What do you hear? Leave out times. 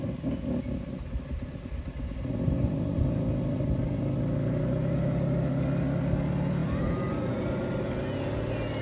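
Motor of a radio-controlled model runabout driving it across a pond, with water rushing off the hull.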